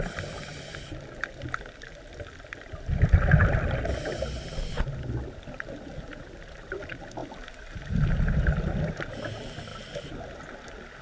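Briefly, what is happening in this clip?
A scuba diver breathing through a regulator, heard underwater.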